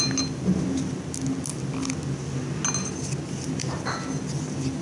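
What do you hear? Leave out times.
Scattered faint clicks and taps of a wooden craft stick stirring in a glass bowl of runny slime mixture, over a low steady hum.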